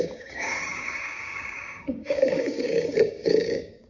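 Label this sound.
snoring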